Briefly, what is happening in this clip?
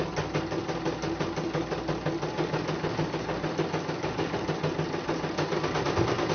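CNY portable computerized embroidery machine running, stitching a design as the hoop is driven about.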